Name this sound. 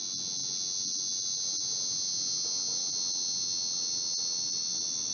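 buzz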